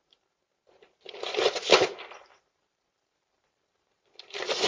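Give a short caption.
A cardboard delivery box being scraped and crinkled as a dog works at it, in about eight short, uneven bursts with silent gaps between.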